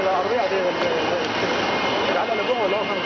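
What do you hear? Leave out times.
Men's voices shouting, their pitch rising and falling, over a dense, steady roar of crowd noise.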